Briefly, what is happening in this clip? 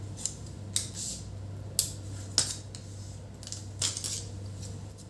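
Small screwdriver and plastic pry tool working at a laptop's battery screws and battery connector: a scattered run of sharp ticks and short scrapes, with a low steady hum underneath.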